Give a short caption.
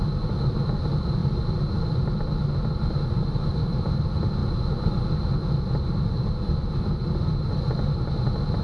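Steady rush of air over a Schleicher ASW 15 glider's canopy and fuselage at about 85 knots on aerotow, heard inside the cockpit, with a thin steady high whistle running through it.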